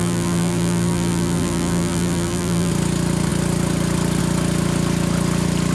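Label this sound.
boat motor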